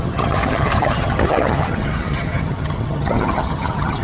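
A hooked fish splashing at the surface close to the bank as it is reeled in, in irregular splashes.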